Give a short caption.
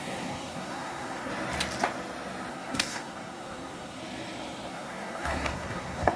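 Canister vacuum cleaner running steadily through its bare hose wand while small plastic toys and beads are sucked off a carpet, each one clattering sharply into the nozzle and hose at irregular moments.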